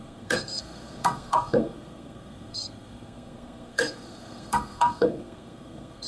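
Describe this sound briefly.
Orion mPulse pulse arc welder firing again and again at the junction of two fine thermocouple wires.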